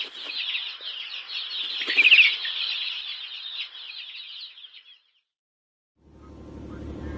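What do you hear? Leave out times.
Many small birds chirping and twittering in a dense chorus.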